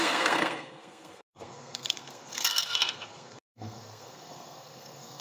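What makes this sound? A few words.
blender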